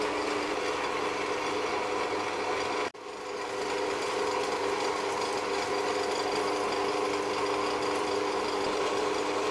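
Horizontal metal-cutting bandsaw running, its blade cutting through aluminium round bar with a steady humming whir. The sound drops out abruptly for a moment about two and a half seconds in, and stops with a short clatter just before the end.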